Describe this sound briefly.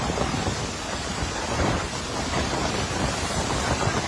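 Wind buffeting the microphone at the open window of a moving car: a loud, gusty rumbling rush that swells and dips.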